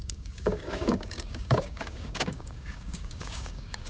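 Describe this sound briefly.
Scattered knocks, clicks and clatter of fishing gear being handled in a small boat (PVC jug lines, hooks and tackle), over a low steady rumble.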